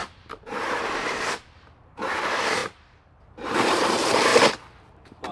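Dirt being scraped across concrete paving blocks in five rough strokes, about one a second, as the loose soil is gathered up off the paving. The loudest stroke comes about three and a half seconds in.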